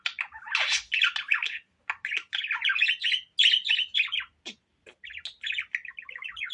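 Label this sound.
budgerigar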